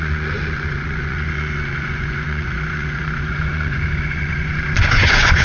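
Snowmobile engine idling steadily. About four and a half seconds in, loud rough rumbling and knocking breaks in as a gloved hand grabs and covers the camera.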